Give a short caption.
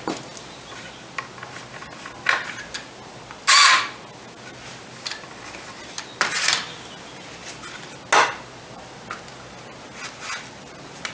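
Scattered clicks and knocks of hand tools and bar clamps being handled around a wooden frame.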